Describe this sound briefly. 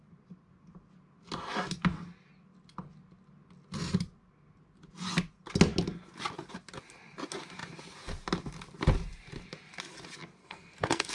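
Unboxing sounds: packaging and parts being handled, with irregular rustles, clicks and knocks.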